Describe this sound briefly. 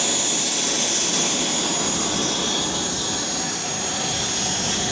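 Miniature turbine engines of large radio-controlled scale model jets: a steady high-pitched whine.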